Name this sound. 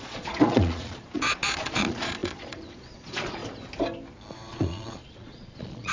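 goat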